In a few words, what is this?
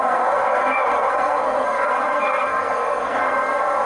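sled dogs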